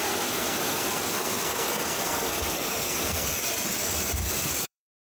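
Shallow mountain stream rushing steadily over rocks and boulders, a continuous even hiss of water; it cuts off abruptly about four and a half seconds in.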